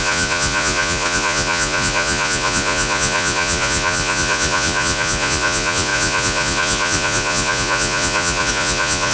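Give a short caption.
Renault Duster's common-rail diesel engine idling with a steady, fast, even diesel clatter and a hiss over it.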